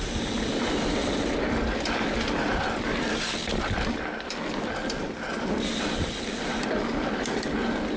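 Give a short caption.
Mountain bike rolling along a dirt singletrack: steady tyre and drivetrain noise, with the frame and parts rattling and knocking over bumps.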